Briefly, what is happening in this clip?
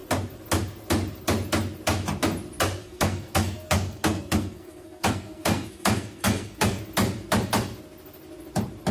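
Hammer blows on the damaged steel front end of a 2009 Toyota Corolla held under tension by a chain puller, beating the bent metal back into shape.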